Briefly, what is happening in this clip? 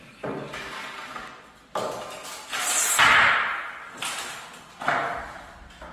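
Sharp single knocks on wooden skirting boards as they are fitted along the base of a wall, each ringing briefly.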